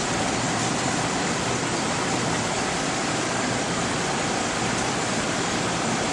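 Steady, even rushing noise with a faint high whine held through it: the constant background of a laboratory hall full of running equipment. It does not change.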